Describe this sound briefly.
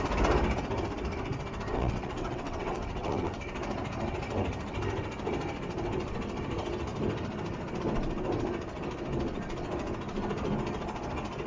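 Big Four 4-30 prairie tractor's four-cylinder engine running steadily as the tractor drives along, a rhythmic mechanical clatter.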